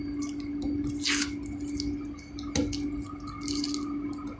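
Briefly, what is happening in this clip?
Close-up chewing of a crunchy half-ripe fresh date: irregular wet crunches and mouth clicks. A steady low hum runs underneath.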